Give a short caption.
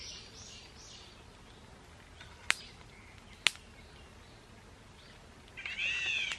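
A metal fork clinking and scraping in a small steel cup, many sharp clicks, over a crackling campfire.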